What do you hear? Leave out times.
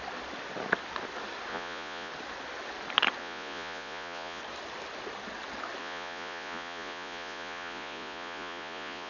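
Steady rush of a shallow stream running over rocks.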